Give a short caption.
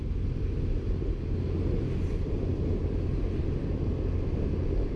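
Steady wind rush on the microphone of a moving motor scooter, with the scooter's small engine and passing motorcycles and cars in city traffic under it.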